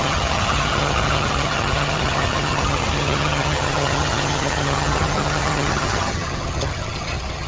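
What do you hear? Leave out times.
Diesel engine of a loaded tipper truck running under load and pulling over dirt. It rises and falls back several times as the driver opens and eases the throttle.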